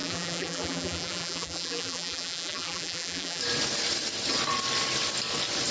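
Cubes of tofu deep-frying in hot oil in a wok, sizzling steadily, stirred with a spatula; a little louder from about one and a half seconds in.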